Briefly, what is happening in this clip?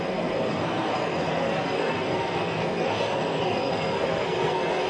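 Offshore racing powerboat engines running at high speed.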